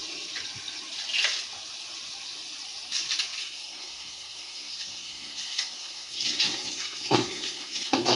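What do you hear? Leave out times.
Kitchen tap running into a sink with a steady hiss while something is washed under it, with scattered knocks and clatters against the sink.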